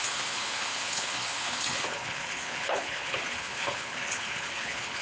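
Wooden spatula stirring grated carrots frying in ghee in a non-stick pan: irregular light taps and scrapes against the pan, about one or two a second, over a faint steady hiss.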